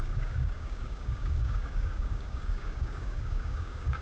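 Water sloshing and dripping around an inflatable sea canoe as it is paddled, over a low, uneven rumble.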